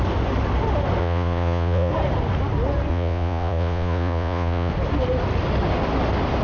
Liuqiu Township, Pingtung County - In front of the temple
In the square in front of the temple, Tourist, Sound of waves and tides
Zoom H2n MS +XY
Pingtung County, Taiwan, 1 November 2014